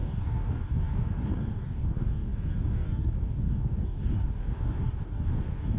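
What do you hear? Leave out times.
Wind rushing and buffeting on the microphone of a camera riding along on a road bike, a steady low rumble with flickering gusts.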